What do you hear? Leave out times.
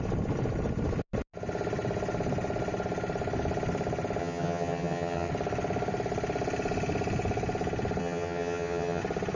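Motorboat engine running steadily with a rapid knocking beat, broken by three brief dropouts.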